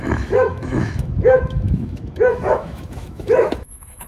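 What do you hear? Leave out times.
A dog barking.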